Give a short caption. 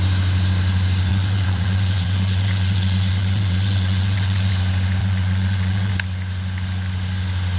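Self-propelled potato harvesters (Dewulf RA 3060 and Grimme Varitron 270) running as they lift potatoes, giving a steady, loud low engine drone.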